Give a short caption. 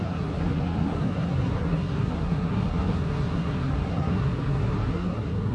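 Steady, loud running of heavy diesel road-construction machinery: a Wirtgen W1200F cold asphalt milling machine at work loading a dump truck, with a mini excavator working alongside.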